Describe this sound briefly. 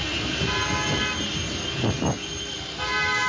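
Car horns honking in two long held blasts.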